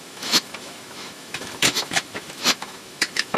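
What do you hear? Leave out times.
A man sniffing through his nose again and again in short, irregular sniffs, like a sniffing rabbit, which he thinks may mean he is getting sick. Light clicks and rattles of wires and parts being handled come in between.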